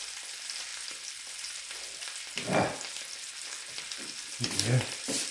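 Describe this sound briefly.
Pork chop frying in hot fat in a pan, a steady crackling sizzle.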